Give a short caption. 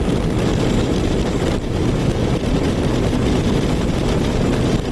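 Onboard sound of a V-twin cruiser motorcycle cruising steadily at highway speed: an even engine rumble mixed with wind rush on the microphone, holding steady throughout without revving or gear changes.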